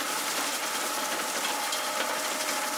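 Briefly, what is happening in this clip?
Vintage grain binder (reaper-binder) running as it cuts wheat: a steady, dense mechanical clatter of its gears and knotter mechanism.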